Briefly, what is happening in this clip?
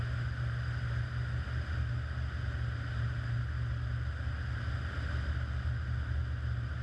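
Kitfox IV floatplane's engine and propeller running steadily as it flies low over the water, heard from a camera on the aircraft.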